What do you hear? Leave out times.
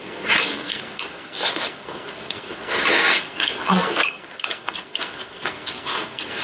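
Close-miked eating: chewing braised kimchi whose cabbage is still crisp, with chopsticks and spoons clicking against ceramic bowls.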